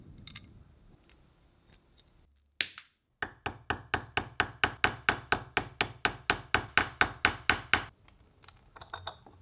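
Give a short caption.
Clicks and clinks of small hard parts being handled and worked.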